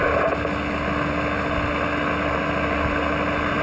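Shortwave receiver hissing with open-channel HF static on 8.992 MHz during a pause between voice transmissions, with a faint steady low hum under the hiss.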